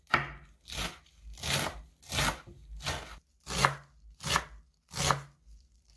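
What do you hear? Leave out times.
Chef's knife chopping fresh parsley on a wooden cutting board.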